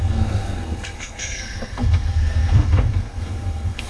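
Meeting-room handling noise: a low rumble with a few scattered knocks, and a brief high squeak that falls in pitch about a second in.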